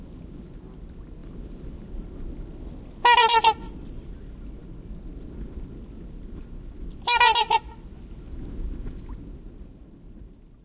Trumpeter Swans fly land splash loud calls 2pm TTP A 190401
Trumpeter Swans land on water and make distinctive honking calls. Homemade parabolic with EM172s.